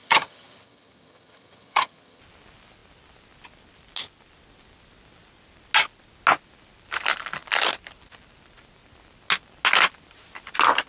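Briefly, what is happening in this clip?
Scattered clinks, clicks and knocks of metal parts and hand tools being handled while a desktop CNC kit is put together, at irregular intervals.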